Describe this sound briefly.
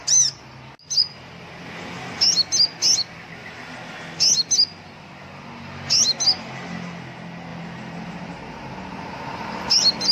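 Van Hasselt's sunbird (kolibri ninja) calling.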